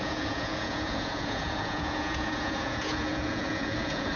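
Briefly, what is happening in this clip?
Coachmen Prism motorhome's electric slide-out mechanism running steadily with a whine as the slide-out room extends outward, with a couple of faint clicks along the way.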